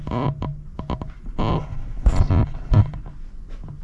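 Handling noise from a camera being carried and turned: rustling and a scattering of small clicks and knocks over a low hum.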